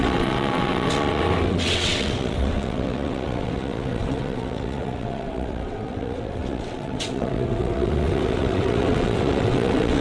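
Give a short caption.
A 2011 Orion VII city bus under way on its Cummins Westport ISL G natural-gas engine and Allison B400R automatic transmission.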